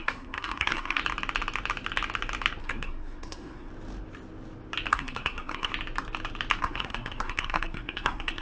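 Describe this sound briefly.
Vega mechanical keyboard with OP Black switches, an aluminium plate, ePBT keycaps and full foam, typed on fast and continuously as a dense stream of key clacks.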